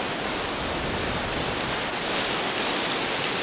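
A cricket trilling steadily on one high pitch over the even hiss of steady rain.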